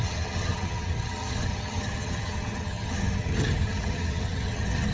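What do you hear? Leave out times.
Bobcat 763 skid-steer loader's diesel engine running under load while loading, its note shifting as it works.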